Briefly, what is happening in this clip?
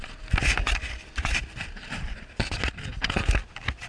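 Handling noise: fingers rubbing and bumping on the camera, an irregular string of scrapes and knocks.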